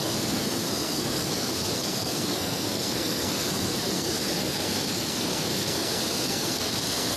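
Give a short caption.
River rapids rushing steadily over rocks.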